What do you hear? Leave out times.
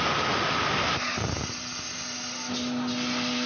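Paper-pulp egg tray moulding machine running with a steady hum.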